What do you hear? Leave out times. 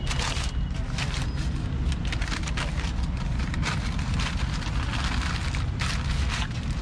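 Newspaper crinkling and rustling, with some foil crackle, as hands fold it around a foil-wrapped pizza: a run of quick, irregular crackles over a steady low rumble.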